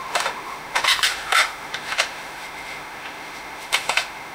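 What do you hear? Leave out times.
Watercolour palette cases, plastic and metal, clicking and clacking as they are handled, opened and set down on a wooden desk. Three short clusters of sharp clicks.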